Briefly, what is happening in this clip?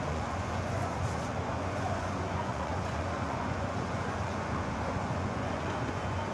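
Steady street traffic noise with indistinct voices in the background.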